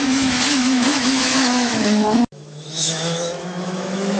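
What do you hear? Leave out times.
Rally car engines at full stage pace. One car's engine rises in pitch as it approaches. After an abrupt cut, another car's engine pulls hard, its pitch stepping with gear changes, with a brief high squeal just after the cut.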